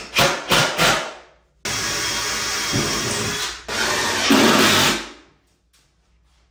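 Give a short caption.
Cordless drill driving long screws through a vanity cabinet's top rail into wall studs.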